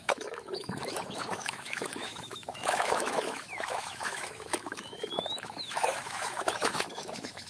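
Muddy, soapy water sloshing and splashing in a plastic basin as a toy train is dunked and scrubbed by hand, with irregular small splashes and drips.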